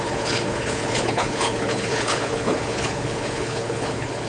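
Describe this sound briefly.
Pellet cat litter rustling and clicking in a plastic litter box as Pallas's cat kittens tussle in it: scattered small scratches and ticks over a steady low hum.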